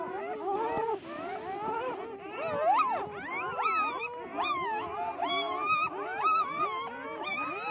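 A litter of newborn Kangal puppies whining and squealing together in many overlapping high cries. Sharper, louder squeals break through from about three and a half seconds in.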